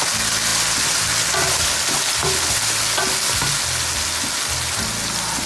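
Onion, garlic, ginger and green chilli paste sizzling as it fries in hot oil in a pan, with a spatula scraping through it as it is stirred. The sizzle fades gradually and cuts off suddenly near the end.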